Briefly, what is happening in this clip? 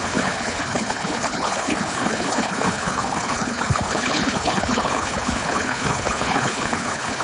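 Small shallow stream flowing steadily over a low step of rocks into a pebble-bottomed pool, a continuous splashing and trickling of running water.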